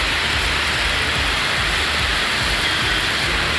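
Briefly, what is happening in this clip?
Heavy rain falling steadily on a road, an even wash of rain hiss.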